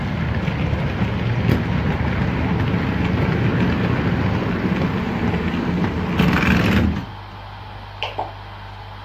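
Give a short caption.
Model railway goods train rolling past close by.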